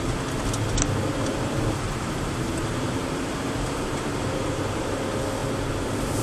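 Car driving, heard from inside the cabin: a steady low rumble of engine and road noise with a faint engine hum, and a couple of small ticks near the start.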